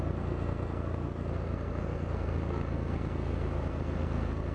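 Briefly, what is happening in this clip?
KTM 1290 Super Duke GT's V-twin engine running steadily under way.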